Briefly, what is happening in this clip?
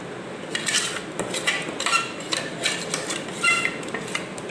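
Stainless steel mixer-grinder jar clinking and knocking against the bowl as the last of the dosa batter is tapped out: a quick run of sharp metallic clinks.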